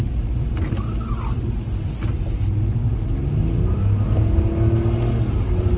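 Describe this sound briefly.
Inside a Kia car driving on a wet road: steady engine and tyre rumble with a hiss of spray.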